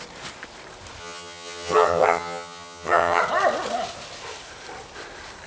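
A dog barking: two barks about one and a half seconds in, then a quicker string of barks a second later.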